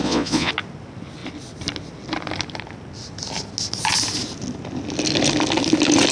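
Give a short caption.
A few small clicks from the plastic screw lid of a peanut jar being handled.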